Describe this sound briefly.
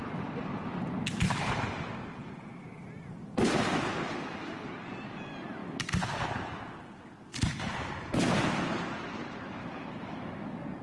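Aerial firework shells bursting in a finale: about nine sharp booms, each trailing off in a long echo.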